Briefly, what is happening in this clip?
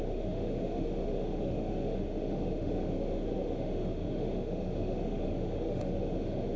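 Honda FourTrax ATV engine running steadily under way, mixed with a dense rumble of wind on the microphone.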